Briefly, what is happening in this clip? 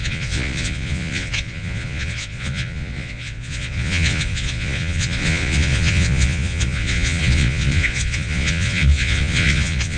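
Quad bike (ATV) engine running under way across snow.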